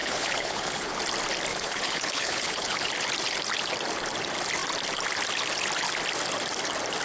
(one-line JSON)
{"title": "sent at 13.07.2010 08:27", "date": "2006-04-16 13:15:00", "description": "Gurgle of Water at Seven Sisters Falls", "latitude": "50.11", "longitude": "-96.02", "altitude": "269", "timezone": "America/Winnipeg"}